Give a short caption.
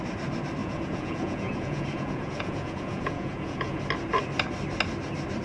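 A crayon scribbling back and forth on paper: a faint, steady rubbing scratch.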